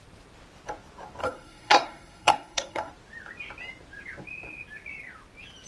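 An open-ended spanner clinking on brass fuel-pipe union nuts as they are nipped up, about six short metallic clinks with a brief ring, the loudest about two seconds in. Then a small bird chirps for about two seconds.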